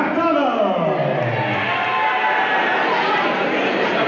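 A ring announcer's drawn-out call over the hall's PA system, one long note falling in pitch, followed by the crowd cheering and clapping.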